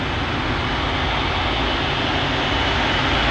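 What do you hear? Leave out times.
Jet engines of an Airbus A330-300 (Rolls-Royce Trent 700) running at taxi power.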